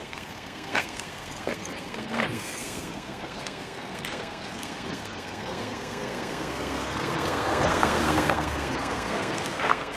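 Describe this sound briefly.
Street traffic: a car passing close by.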